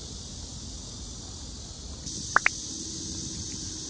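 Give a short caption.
Cicadas in a steady, dense summer chorus, the buzzing stepping louder or softer a few times.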